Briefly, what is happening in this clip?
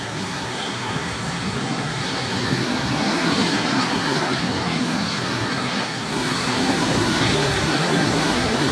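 ATR 72 twin-turboprop airliner taxiing with both engines running: a steady propeller drone with a high turbine whine.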